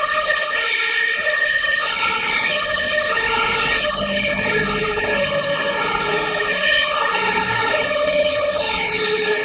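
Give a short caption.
Two-tone German fire engine sirens (Martinshorn) sounding their alternating high-low notes, growing louder as the vehicles approach.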